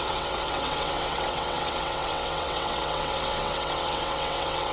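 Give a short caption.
Tchibo Cafissimo capsule coffee machine's pump running steadily as it brews a coffee, a constant even hum. The machine is heating and brewing normally again, with its thermal fuses replaced.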